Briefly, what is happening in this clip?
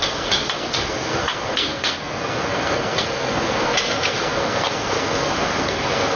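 Metal spatula clanking and scraping against a large wok as pad thai noodles are stir-fried, over steady frying noise.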